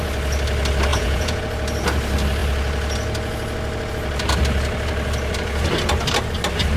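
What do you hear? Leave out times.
Diesel engine of a Takeuchi TB045 excavator running steadily at idle.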